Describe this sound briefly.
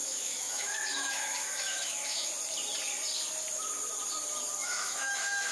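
Sparrows chirping and twittering in short scattered calls over a steady high-pitched insect drone.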